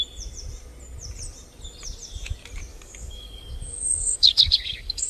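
Small birds chirping: a run of short, high, falling chirps with a few brief whistled notes, over a low background rumble and a few faint clicks.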